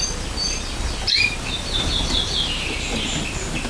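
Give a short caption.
A small caged songbird chirping and twittering in quick runs of short high calls.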